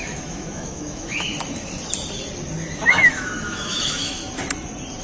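Parrots giving a few short, separate squawks: one about one and a half seconds in and a louder one a little past halfway, with a few faint clicks between them.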